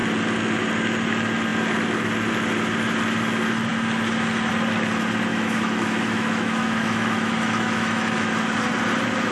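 John Deere self-propelled forage harvester at work, cutting standing maize with its Kemper 360 header. Its engine and cutting gear make a loud, steady drone with one strong, even hum.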